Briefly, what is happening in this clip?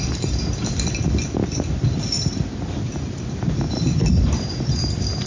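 A puppy, a dog and a cat scuffling together on carpet in play: soft thumps and rustling.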